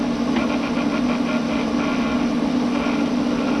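A motor-driven Nipkow scanning disc spinning, a steady low hum with a hiss. The disc is still short of the speed at which the picture locks into sync.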